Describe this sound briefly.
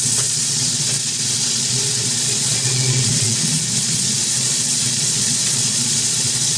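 Oil sizzling in a pan on a gas stove as sliced onions and potato sticks fry for aloo bhaja.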